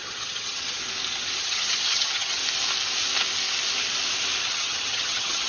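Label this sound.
frying pan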